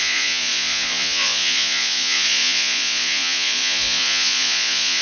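Walleye fillets frying in butter on a flat-top griddle: a steady, even sizzle.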